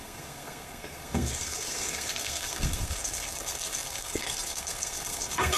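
Meatballs in sour cream sauce sizzling and bubbling in a frying pan, the sizzle starting about a second in as the lid comes off. A metal spoon knocks and scrapes against the pan as the meatballs are turned, with a louder knock near the end.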